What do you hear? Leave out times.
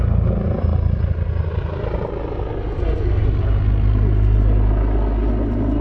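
Attack helicopter flying a low display pass: the steady drone of its engines and rotor shifts into a sweeping, phasing whoosh that rises and falls in pitch as it passes and turns overhead.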